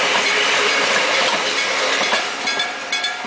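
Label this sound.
crossing bell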